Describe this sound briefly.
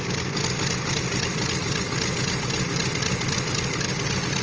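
Grumman F7F Tigercat's Pratt & Whitney R-2800 radial engines idling steadily, with a deep, even pulse and no change in speed.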